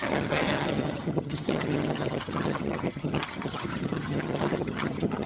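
Hands squishing and turning raw goat meat with sliced onions, spice pastes and mustard oil in a large metal pan: continuous irregular wet squelching and rustling.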